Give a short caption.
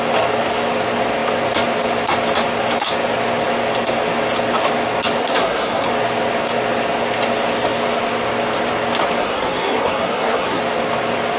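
Steady hum of a running vacuum-tube Tektronix 549 oscilloscope, its cooling fan and mains hum, with scattered sharp clicks over it.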